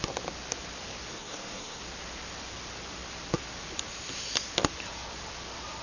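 Steady hiss of recording noise, with a few faint short clicks scattered through it.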